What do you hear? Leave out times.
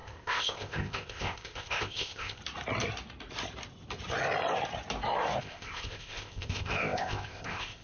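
Two dogs play-fighting, growling and panting in irregular bursts.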